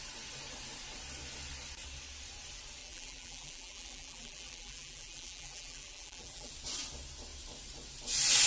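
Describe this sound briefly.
Water poured into a hot steel kadhai of spiced jackfruit pieces sizzles loudly, and the hiss slowly dies down as a steel spatula stirs, clicking now and then against the pan.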